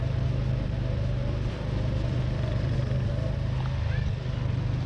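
Motorcycle engine running steadily at low riding speed, heard close up from the bike, with two brief dips in level about two and four and a half seconds in.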